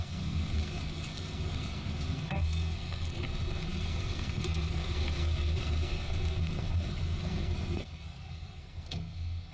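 Jeep driving slowly over a rocky trail: a steady low engine rumble with tyre and gravel crunch, and one sharp knock about two seconds in. About seven and a half seconds in, the sound drops to a quieter rumble.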